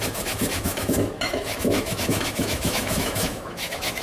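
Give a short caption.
Raw potatoes being grated by hand on the fine holes of metal graters: two graters at once, a fast run of rasping strokes with a couple of brief pauses.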